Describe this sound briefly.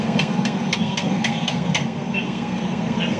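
A steady low rumbling noise.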